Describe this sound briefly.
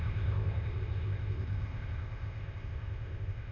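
Formula 3 single-seater's engine heard from the cockpit at speed, with steady wind rush.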